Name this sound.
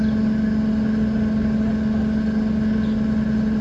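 engine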